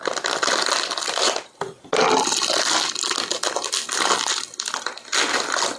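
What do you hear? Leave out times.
Clear plastic bag of ice crinkling and rustling as it is handled and opened, with a few sharper cracks and knocks along the way.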